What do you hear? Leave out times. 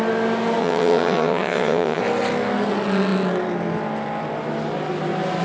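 Several mini stock race cars running laps on a dirt oval, their engine notes rising and falling as they go around the turns.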